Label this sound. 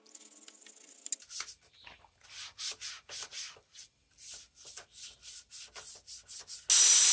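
angle grinder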